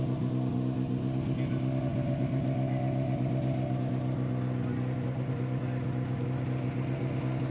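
Rally car engine idling steadily at one even pitch, without revving.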